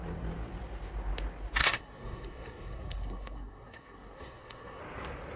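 A kitchen knife cutting and working through a raw whole chicken on a wooden chopping board, with soft wet handling and scraping noises and one sharp click about one and a half seconds in, over a low steady hum.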